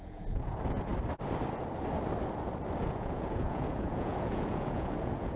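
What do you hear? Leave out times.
Strong wind buffeting the microphone, a steady low rumble, over the rush of a boat running through choppy sea.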